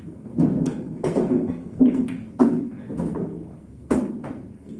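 Pool balls and cues in play: a string of about six sharp clacks and knocks at uneven intervals, each ringing briefly, from the cue striking the cue ball, balls colliding, and balls hitting cushions or dropping into pockets.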